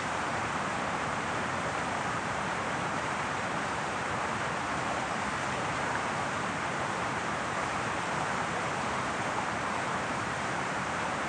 Recording of Avenue of the Americas Fountain that features a small waterfall.
New York, United States